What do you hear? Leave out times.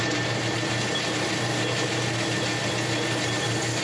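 Metal lathe running steadily, a motor hum with a thin steady whine above it, as it spins an aluminium chainsaw piston.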